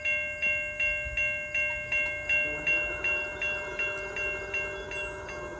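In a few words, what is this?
crossing bell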